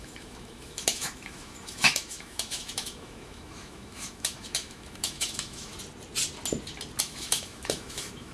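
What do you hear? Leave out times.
A Pomeranian and a long-haired cat play-fighting on a hardwood floor: scattered sharp clicks and taps of claws and paws scrabbling on the wood, coming in quick irregular clusters.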